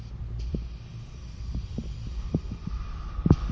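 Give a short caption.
Gravity-feed paint spray gun hissing as it sprays white base coat.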